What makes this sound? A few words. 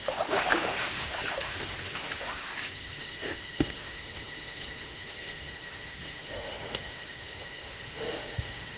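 water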